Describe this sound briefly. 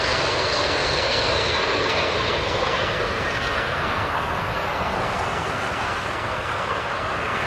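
Airbus A300-600 freighter's turbofan engines on final approach: a steady jet roar with a high whine that grows louder as the plane comes close.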